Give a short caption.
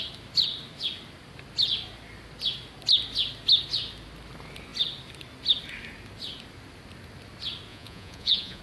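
House sparrows chirping.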